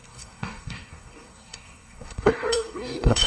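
Eating utensils clicking and clinking against a ceramic bowl, a few light separate clicks, then a short wordless vocal sound about two and a half seconds in and a couple of louder knocks near the end.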